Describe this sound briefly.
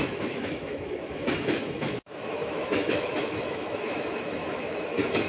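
Train running, heard from aboard a moving coach: a steady rumble of wheels on track.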